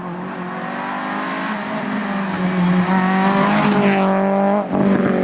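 Renault Clio rally car approaching and passing close at speed on high revs, its engine note growing louder. The pitch drops as the car goes by about four seconds in. There is a brief break in the engine sound just before five seconds, then it carries on steadily as the car pulls away.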